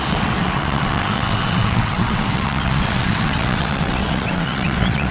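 A steady low outdoor rumble, with a bird chirping in short repeated notes over the last second and a half or so. A brief knock comes right at the start.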